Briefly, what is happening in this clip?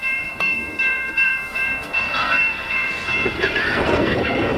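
Multi-chime horn of a BNSF GE diesel locomotive on an approaching freight train sounding the grade-crossing signal: long, long, short, long.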